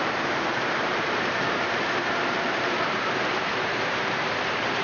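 Model train running on the layout's track: a steady rolling whir with no breaks.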